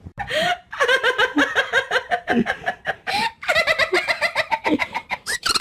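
High-pitched laughter in long, rapid runs of short bursts, with a short break about halfway through, climbing higher near the end.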